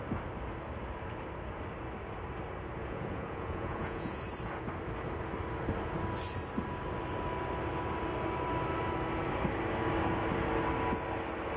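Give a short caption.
Steel wheels of passenger railcars rolling past on the rails in a steady rumble.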